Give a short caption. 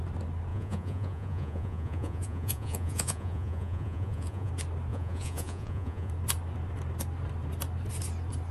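Light irregular clicks, ticks and scrapes of gloved hands and metal tweezers handling a DJI Mini 3 Pro's small plastic parts and circuit board, over a steady low hum.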